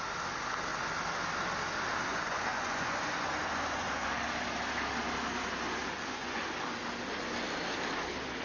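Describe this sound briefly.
Remote-control MAN TGS model dump truck driving: its motor and running gear make a steady vehicle noise.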